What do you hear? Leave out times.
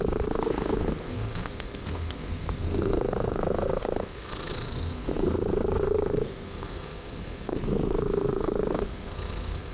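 A cat purring in a slow, even rhythm.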